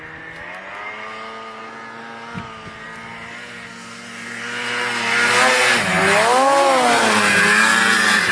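Polaris Pro-RMK 800 snowmobile's two-stroke twin engine running, growing louder as the sled comes close, with the pitch dipping and rising as the throttle is worked, then fading as it moves away.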